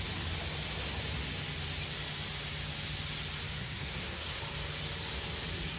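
Ryko Radius HT touchless car-wash arm spraying high-pressure water over a minivan, a steady hiss of spray with a steady low hum beneath.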